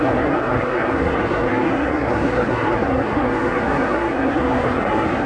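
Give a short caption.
Seoul subway train running between stations, heard from inside the car: a steady, loud rumble of wheels on track and car noise.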